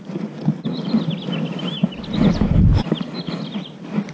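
Small birds chirping in a quick run of short, high, up-and-down notes, with a few sharp clicks and a short low rumble about halfway through.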